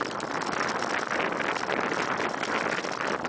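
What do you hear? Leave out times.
Mountain bike rattling and knocking over a rough dirt trail, tyres running on the ground.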